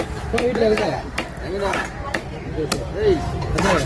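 A heavy fish-cutting knife chopping fish into pieces on a wooden log chopping block: about eight sharp chops, unevenly spaced, with voices faintly in the background.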